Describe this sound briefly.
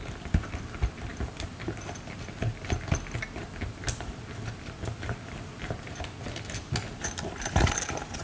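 Silicone pop-it fidget toy bubbles being pushed in with the fingers: many short pops and clicks in a quick, uneven run.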